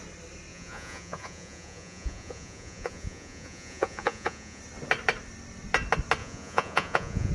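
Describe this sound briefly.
Mason's trowel clinking and scraping against a mortar pan and clay roof tiles while bedding khaprail tiles in mortar: sharp clinks in quick runs, with quieter gaps between.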